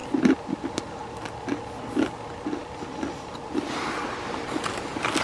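Dried apple chips being chewed: a string of crisp crunches, a few a second. From about four seconds in, a plastic bag crinkles as a hand reaches into it.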